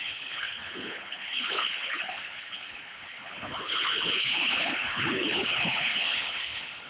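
Small sea waves lapping and splashing close to the water's surface, in irregular washes that grow louder around the middle and ease off near the end.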